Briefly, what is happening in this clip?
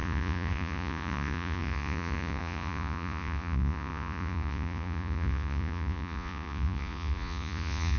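City road traffic.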